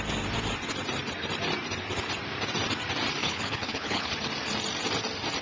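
Side-by-side UTVs and ATVs driving through a shallow creek: engines running under a steady rush of churned, splashing water. A low engine hum drops away about a second in, and the rushing eases shortly before the end.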